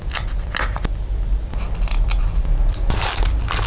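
A few sharp clicks of metal tweezers picking and pressing down paper number stickers, then paper sticker sheets rustling and sliding over one another.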